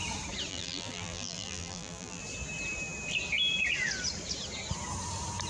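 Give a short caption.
A small yellow songbird whistling.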